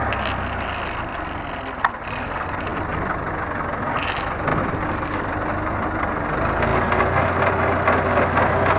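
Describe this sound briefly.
Ursus tractor's diesel engine working under load, pulling a plough, heard from inside the cab.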